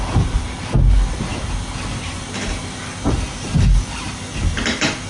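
A few scattered dull thumps and knocks of household handling, the loudest about a second in and two more a little past the middle.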